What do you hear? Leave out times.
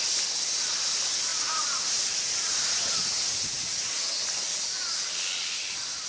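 A group of azure-winged magpies calling in short, harsh, repeated notes, over a steady high hiss.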